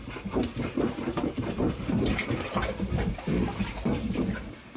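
Wooden spatula stirring and scraping a thick mass of biko (sweet glutinous rice) in a large metal wok: irregular scrapes and soft knocks.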